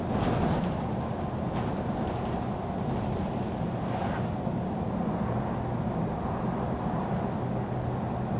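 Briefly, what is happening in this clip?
Scania single-deck bus's diesel engine driven hard at speed, heard from inside the saloon as a steady drone with road noise.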